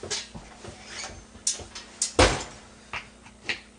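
Short metallic clicks and clinks from brass rifle cases being handled at a Lee bench press fitted with an RCBS primer pocket swager, with one heavier thump about two and a half seconds in.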